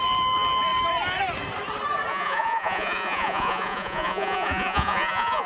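Several voices shouting at once on a lacrosse field during live play, players and sideline calling out over each other. One long held shout comes at the start, and many short overlapping calls follow.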